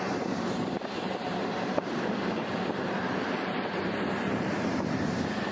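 Double-stack container freight train rolling past: a steady rumble and rattle of wheels on rail, with a faint thin squeal and one sharp click about one and a half seconds in.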